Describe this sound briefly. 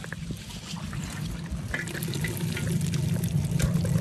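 Water trickling and dripping from a woven bamboo fish trap as it is lifted out of a ditch to drain.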